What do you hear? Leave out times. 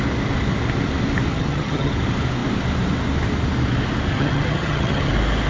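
Steady outdoor noise: wind buffeting the phone's microphone as a low, uneven rumble, over a constant wash of distant city traffic.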